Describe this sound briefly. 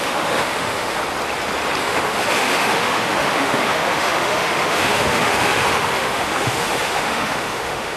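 Small Caribbean waves breaking and washing up a sandy beach, the surf rising and falling back as each wave comes in.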